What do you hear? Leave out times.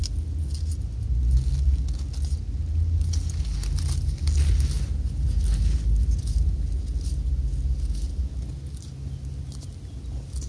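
A tortoise biting and tearing at a fresh green leaf: irregular crisp clicks and small tearing snaps as its beak crops the leaf, over a low rumble.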